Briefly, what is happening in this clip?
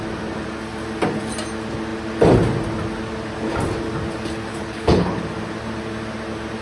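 Several sharp metal knocks and clanks as steel C-clamps are handled and set against the new steel rear frame rail and the car's floor pan.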